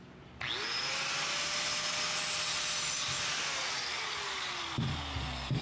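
Milwaukee 4.5-inch angle grinder with a cutoff wheel starting about half a second in, spinning up to speed and grinding through the last bit of the compressor's steel shell, then slowing down with its pitch falling. Two sharp metal knocks near the end.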